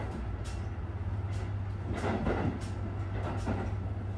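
Yufuin no Mori diesel train running, heard from inside at the gangway between cars: a steady low rumble with a few faint knocks.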